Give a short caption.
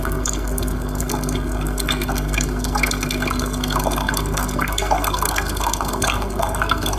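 Cuisinart single-serve coffee brewer dispensing a thin stream of hot coffee into a ceramic mug, with continual dripping and splashing over a steady low hum.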